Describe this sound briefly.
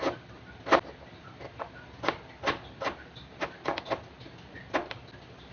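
Cleaver chopping kalabasa squash on a plastic cutting board: irregular knocks of the blade striking the board.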